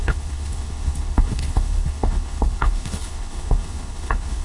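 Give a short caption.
A soft oil pastel stick drawn in short strokes over a black-painted MDF board.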